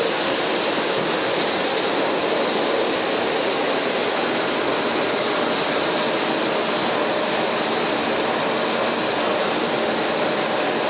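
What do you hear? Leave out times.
Steady machinery noise of a running biscuit production line, its conveyors and plant machinery making an even, unbroken hiss with a faint high whine.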